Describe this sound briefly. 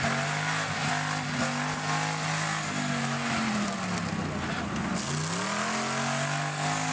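Engine of a lifted small 4x4 SUV running at high revs as it drives through a grassy mud field.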